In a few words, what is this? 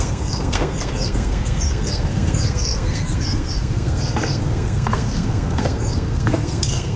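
road traffic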